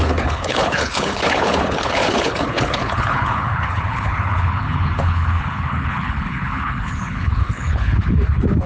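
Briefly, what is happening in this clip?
A horse's hooves and a person's footsteps crunching and clicking on gravel, over a steady low rumble of wind on the microphone.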